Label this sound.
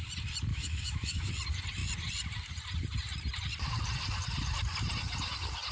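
animal calls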